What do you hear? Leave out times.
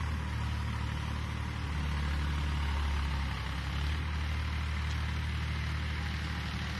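Diesel tractor engine running steadily as it pulls a rotavator tilling the soil, with a broad hiss from the rotating blades churning the earth.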